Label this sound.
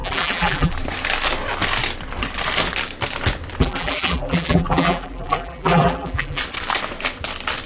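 card pack wrapper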